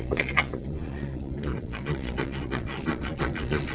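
A coin scratching the coating off a scratch-off savings-challenge card, a run of short, dry scrapes.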